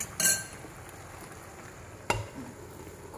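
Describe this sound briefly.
Water boiling steadily in a frying pan while a metal spoon pushes sweet potato leaves down, with a few sharp clinks of the spoon against the pan.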